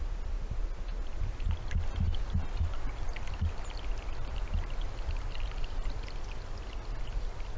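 Outdoor ambience of low wind rumble on the microphone, with a few dull thumps about one to three seconds in.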